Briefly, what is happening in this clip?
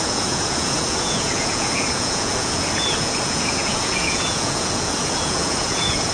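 Steady high-pitched insect chorus, cricket-like.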